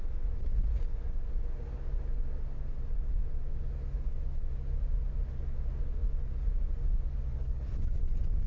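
Steady low rumble of engine and tyre noise heard from inside a moving vehicle's cabin as it drives on wet, slushy roads.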